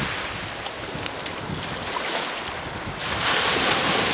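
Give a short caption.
Small waves breaking and washing up a sandy beach, with wind buffeting the microphone.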